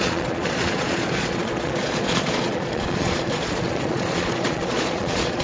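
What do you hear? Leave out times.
Tissue paper crinkling and rustling as a child's hands unwrap a package, a continuous run of irregular papery crackles.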